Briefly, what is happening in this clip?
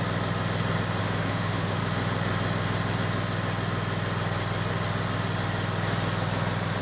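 Small recoil-start engine running steadily while it belt-drives a 24-volt, 65-amp marine alternator under a light charging load, during the engine's break-in run.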